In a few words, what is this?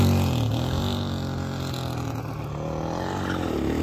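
motorcycle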